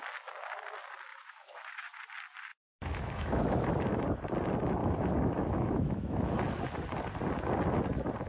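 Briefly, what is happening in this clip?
Wind buffeting a phone microphone over the sea.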